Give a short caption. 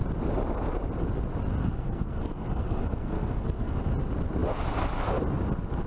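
Wind buffeting the microphone over a Suzuki DR650's single-cylinder engine running at a steady cruising speed.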